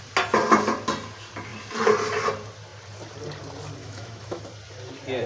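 Steel kitchen utensils clattering: two short bursts of metal clatter, about half a second in and again about two seconds in, over a low steady hum.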